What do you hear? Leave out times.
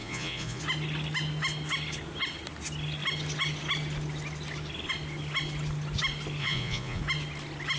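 Black-necked stilt calling.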